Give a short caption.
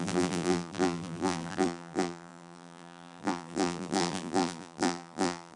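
Pigeons bathing in a shallow tray of water, beating their wings to splash. A dense spell of splashing and fluttering gives way to short, sharp splashes in quick runs of several.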